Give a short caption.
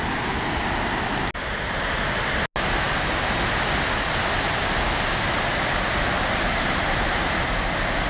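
Mountain waterfall and whitewater torrent rushing.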